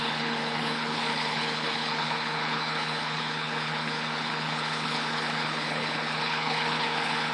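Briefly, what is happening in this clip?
McConnell Robocut remote-controlled slope mower's engine running at a steady, constant speed as it mows, a held engine note that does not change pitch.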